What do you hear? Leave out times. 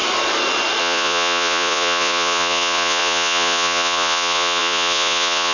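Handheld hair dryer blowing steadily, a continuous rush of air with a steady motor whine.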